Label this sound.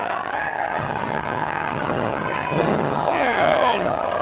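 wrestling ring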